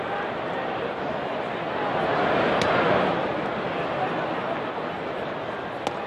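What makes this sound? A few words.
baseball crowd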